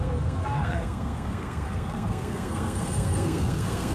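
A steady, loud low rumble with faint voice-like sounds over it.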